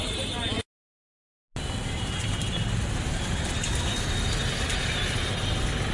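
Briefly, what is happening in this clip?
Road traffic noise.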